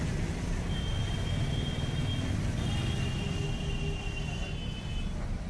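Street traffic: motorcycle and car engines running as they pass close by, with two long high-pitched horn tones, one about half a second in and one about two and a half seconds in.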